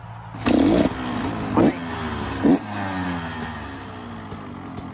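2022 KTM 125 SX single-cylinder two-stroke with an FMF exhaust, kick-started on the stand for a sound test: it fires about half a second in and is blipped hard twice more, each rev rising sharply, then the revs fall away.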